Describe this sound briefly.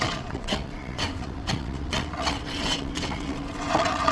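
Wooden boards being shifted and slid by hand, scraping and knocking lightly against each other in a string of small clicks and taps.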